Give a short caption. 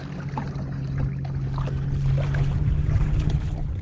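Watersnake Venom SX 34 lb electric trolling motor running at cruising speed with a steady low hum, under wind rumble on the microphone and water splashing against the kayak hull.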